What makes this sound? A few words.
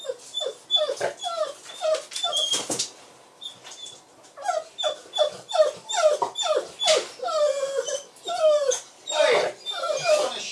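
dog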